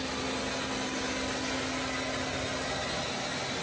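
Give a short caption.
Roborock S6 robot vacuum cleaner running over a wooden floor, heard close up at floor level: a steady whir with a low hum.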